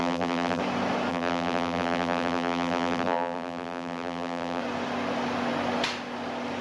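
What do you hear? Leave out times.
Steady, loud machinery drone of a working iron foundry, a fan-like rush with a steady hum under it, while molten iron is tapped and ladled.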